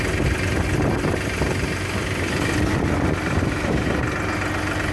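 Diesel tractor engine running steadily while it drives the hydraulics that raise a tipping trolley's bed.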